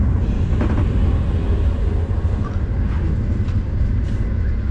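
Steady low rumble of a moving passenger train heard from inside a soft-sleeper carriage, with a few faint clicks and rattles.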